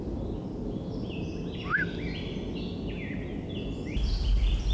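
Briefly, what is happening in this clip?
Dawn chorus of woodland songbirds, many short chirps and trills overlapping, over a low rumble.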